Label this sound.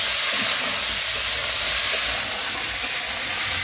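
frying vegetables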